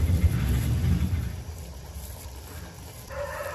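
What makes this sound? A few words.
animal call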